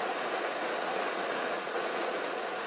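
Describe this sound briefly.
Handheld gas blowtorch flame hissing steadily as it heats a copper pipe joint for silver brazing.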